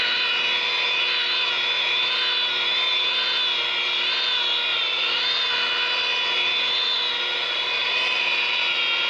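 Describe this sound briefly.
Corded rotary polisher running at a low speed, about 600 rpm, as its pad works compound into the car's paint. It makes a steady electric-motor whine that wavers slightly as the pad is moved over the panel.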